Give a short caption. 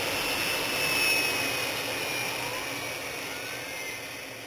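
Jet airliner engines running.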